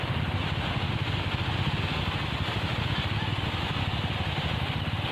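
Motorcycle engine idling steadily with a fast, even pulse, over the steady rush of floodwater flowing across a paved road.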